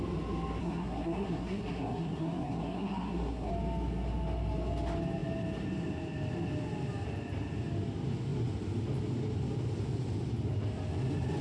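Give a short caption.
Hankyu train heard from inside the carriage, running with its doors shut.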